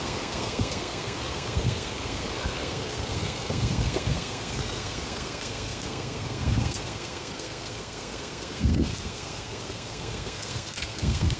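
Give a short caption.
Steady outdoor orchard ambience, a soft rustling hiss, broken by four brief low bumps.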